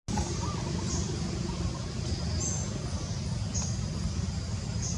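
Forest ambience: a steady low rumble with a few short, high bird chirps about a second apart.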